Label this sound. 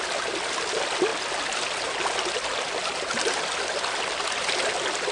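creek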